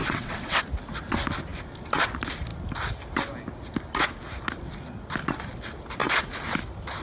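Tennis balls struck by rackets in a volley drill: a sharp pock about every two seconds as the ball comes off the strings, with lighter knocks of balls and feet in between.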